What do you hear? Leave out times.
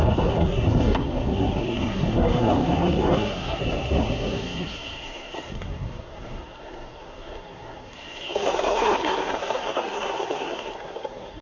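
BMX bike ridden fast over gravel and pavement: tyres rolling and crunching, with wind rushing over the chest-mounted camera's microphone.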